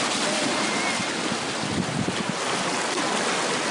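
Shallow sea water washing steadily against a rocky shore, with faint distant voices.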